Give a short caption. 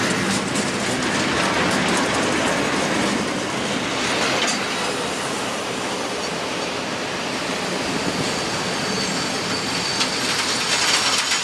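Freight train of open coal wagons behind an ET41 electric locomotive rolling past close by, its wheels clattering over the rail joints as it slows to a stop.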